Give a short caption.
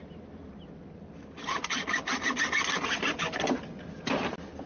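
Hacksaw cutting through a PVC riser pipe to a marked length.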